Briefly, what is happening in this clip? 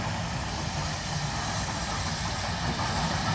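Steam shovel's engine and stack exhaust running, a steady rushing noise over a low rumble with no clear beat, while the stack throws a column of sparks.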